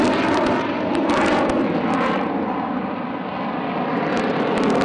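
F-16 fighter jet's engine noise as the jet flies its display overhead, easing off somewhat in the middle and building again near the end.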